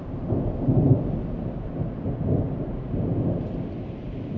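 Low rolling thunder rumble with a faint hiss of rain, swelling and easing in waves, loudest about a second in.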